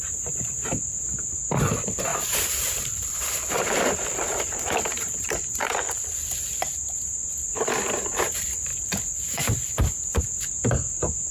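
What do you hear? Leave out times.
Steady high-pitched insect chorus, with scattered clicks, knocks and rustles of camp cookware, cans and a cooler lid being handled.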